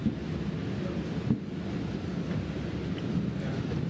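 A steady low rumbling noise, about as loud as the speech around it.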